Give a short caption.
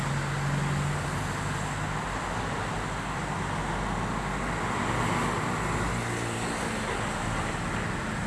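Road traffic: vehicle engines running and cars passing.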